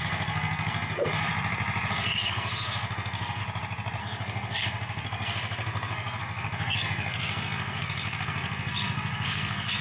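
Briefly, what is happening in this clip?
Escort 335 tractor's diesel engine running steadily under load as it pulls a cultivator through the soil.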